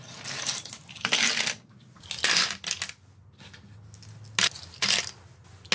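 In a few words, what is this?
bottle caps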